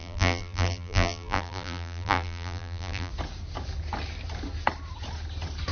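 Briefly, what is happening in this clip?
Kitchen utensils clinking and knocking against cookware.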